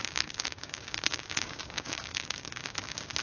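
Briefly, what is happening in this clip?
Small open wood campfire crackling, with many sharp pops close together.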